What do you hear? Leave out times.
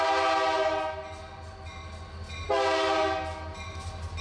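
Diesel locomotive horn sounding a chord of several tones in the grade-crossing pattern: two long blasts, one short.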